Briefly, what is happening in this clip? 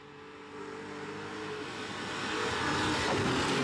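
BMW E36 rally car coming up at speed and passing, the engine held high in the revs.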